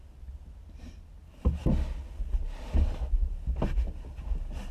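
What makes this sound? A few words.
knock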